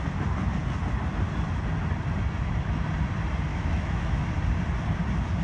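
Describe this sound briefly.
Florida East Coast Railway freight train's hopper cars rolling past, steel wheels on rail making a steady, continuous rumble.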